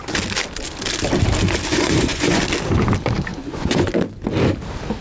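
Food packets and an ice pack being shuffled in a small plastic cool box: wrappers crinkle and plastic knocks lightly, with a sharper knock about four seconds in.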